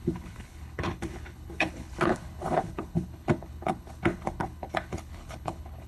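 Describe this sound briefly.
Fingers pressing the bubbles of a silicone pop-it fidget toy.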